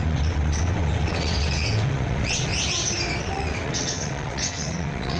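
Blue Fischer's lovebirds giving short, high chirps and squeaks, scattered through, over a low rumble that fades out about halfway through.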